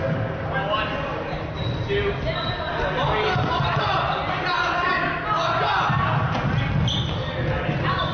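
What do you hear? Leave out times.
Players' voices calling out across an echoing gymnasium, over thuds of running footsteps on a hardwood court during a goaltimate point.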